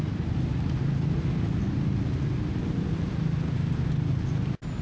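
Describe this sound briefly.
Steady hiss of rain falling, under a steady low rumble.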